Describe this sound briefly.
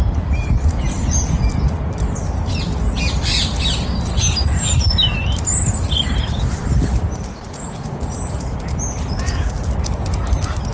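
Birds chirping and calling in the park trees: many short high calls, one after another, over a low steady rumble.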